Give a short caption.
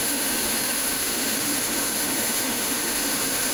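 Automatic welding machine's arc running steadily on the circumferential seam of a rotating water heater tank, a continuous even welding noise.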